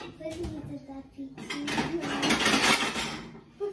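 Plates and kitchenware clattering and knocking on a counter for a couple of seconds, the loudest about two seconds in, with quiet voices.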